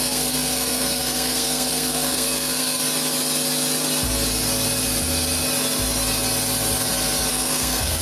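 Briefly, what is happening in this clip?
Pressure washer running steadily, its motor and pump droning under the hiss of the foam-cannon nozzle spraying a fine mist.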